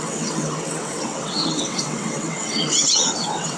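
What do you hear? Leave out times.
Small garden birds chirping and calling, with short high calls scattered throughout and several birds overlapping.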